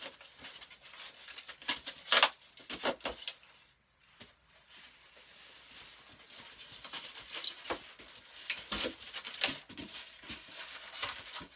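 Cardboard box being opened by hand: irregular scraping, rustling and knocks of cardboard and packaging, loudest about two and a half seconds in.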